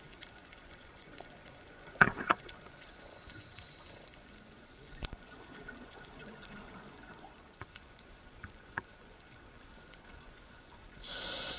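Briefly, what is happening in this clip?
Underwater ambience on a scuba dive: a low, even hiss with scattered small clicks.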